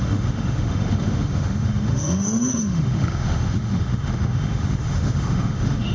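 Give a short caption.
A column of motorcycles riding past at low speed: a steady blend of engine rumble, with single bikes revving up and dropping back as they pass.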